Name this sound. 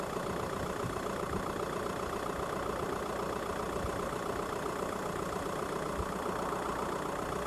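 engine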